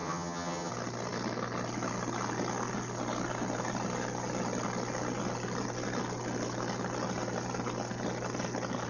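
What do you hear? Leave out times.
Cessna 182 single piston engine and propeller droning steadily in cruise flight, heard from inside the cabin: a constant low hum over a wide rushing hiss.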